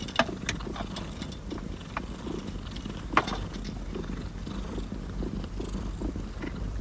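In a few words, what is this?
cat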